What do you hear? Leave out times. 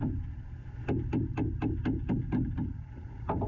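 Steady low underwater rumble of moving water in a large aquarium tank.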